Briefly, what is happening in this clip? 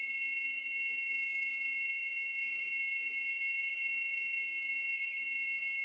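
A test record's tonearm-resonance band played back by a Grado Reference Platinum cartridge on a Rega RB300 arm: a steady high test tone that holds level in pitch and loudness, without the warble that would mark the arm and cartridge resonance.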